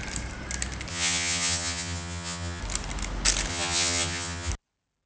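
Plastic piping bag and disposable plastic glove crinkling and rustling in two spells as whipped cream is spooned into the bag with a spatula; the sound cuts off suddenly near the end.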